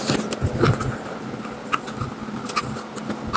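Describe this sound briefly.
Small screws being driven by hand with a precision screwdriver into a plastic model housing: faint, irregular clicks and scrapes of the screwdriver tip and screws against the plastic, over a faint steady hum.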